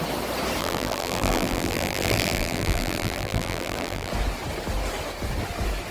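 Sea waves breaking and washing over shoreline rocks, a steady surf with one stronger wash about two seconds in, and wind rumbling on the microphone.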